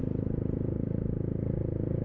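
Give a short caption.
Motorcycle engine running steadily through a loud exhaust while riding.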